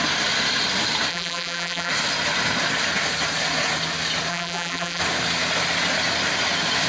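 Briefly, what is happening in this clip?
Plow truck's engine running while its front plow blade scrapes and pushes dirt, a steady loud hissing rush over a low engine note.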